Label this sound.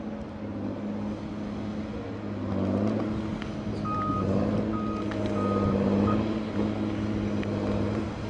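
skidder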